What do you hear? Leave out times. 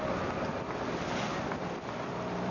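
Fishing boat's engine running steadily at sea, with wind buffeting the microphone.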